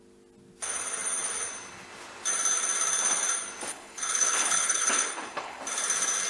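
Bell of an antique wooden wall telephone ringing in four separate bursts, starting about half a second in.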